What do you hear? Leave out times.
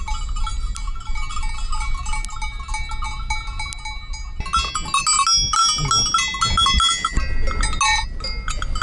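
Cowbells on grazing livestock clanking unevenly.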